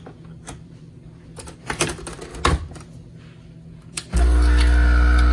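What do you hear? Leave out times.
An illy capsule coffee machine being worked: a few light clicks and taps as it is handled and its button pressed.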